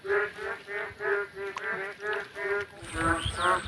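An animal calling over and over, one short nasal call about three times a second. Faint high bird chirps join in about three seconds in.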